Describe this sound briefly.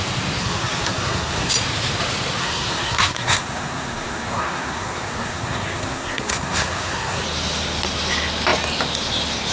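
Scattered sharp clicks and taps of small onions being cut with a hand-held curved blade and pieces dropping into a clay pot, about nine in all at uneven intervals, over a low steady hum.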